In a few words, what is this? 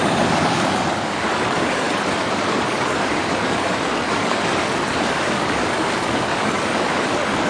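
stream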